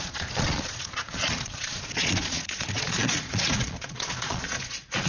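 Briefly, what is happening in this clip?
A cardboard parcel wrapped in brown packing tape being cut and torn open by hand: packing tape and cardboard crackle and crinkle continuously, with many small sharp cracks.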